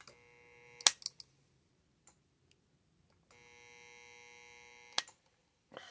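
Resistance soldering unit buzzing while energized, twice: a buzz of about a second, then a longer one of nearly two seconds, each ending in a sharp click as it cuts off. A brief rustle near the end.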